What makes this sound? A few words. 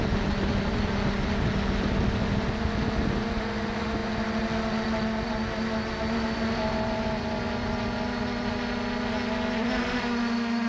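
drone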